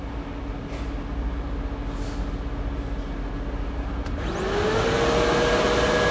Soundscapes > Indoors
Recorded from my iphone of a toner-based printer at work used to print labels.